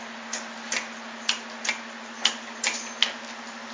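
Carburetor fuel-shutoff solenoid on a riding-mower engine clicking as its wire is touched on and off with the battery connected, a test that the solenoid works. Sharp clicks come roughly twice a second, some in quick pairs, and stop a little past three seconds in.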